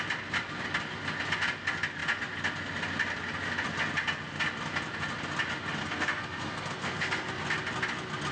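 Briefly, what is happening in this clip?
Two-stroke engines of two vintage Arctic Cat snowmobiles, a 1976 Pantera 500 free-air and a 1975 Panther 440 fan-cooled, idling together, running steadily with a rapid, uneven popping.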